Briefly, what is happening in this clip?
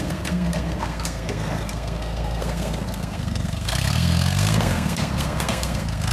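UAZ-469 engine revving hard and unevenly under load as it drags the jeep out of deep mud.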